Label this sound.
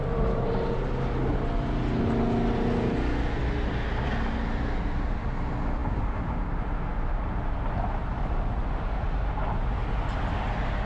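car engine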